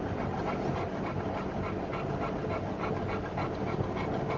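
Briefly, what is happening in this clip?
Olde English Bulldog panting heavily and steadily in a fast, even rhythm, over the car's engine and road noise, which carries a few slow rising tones.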